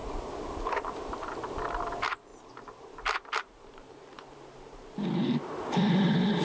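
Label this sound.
insect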